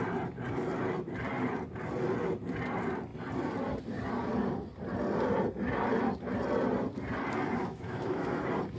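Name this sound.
steering rack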